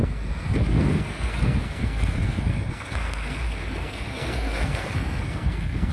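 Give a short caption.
Wind gusting on the microphone in uneven low rumbles over the rush of river water lapping and splashing against shoreline rocks.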